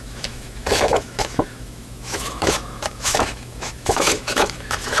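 Sheets of paper and card being handled and shifted on a cutting mat: irregular rustling and light taps, starting about a second in.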